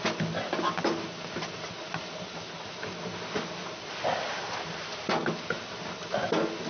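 Small metal tent wood stove being loaded with split wood: sharp knocks and clunks of wood against the firebox, a few light ones and two loud ones near the end.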